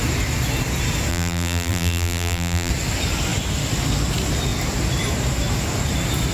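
Steady low rumble of road traffic along a wet street.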